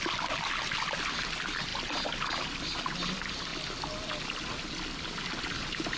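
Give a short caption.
Water trickling from a garden hose into a pool, a steady wash of running water.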